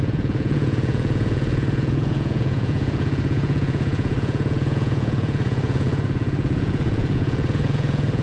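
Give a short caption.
Single-cylinder Briggs & Stratton Animal four-stroke kart engine running flat out at a near-steady pitch, with a few brief dips in revs.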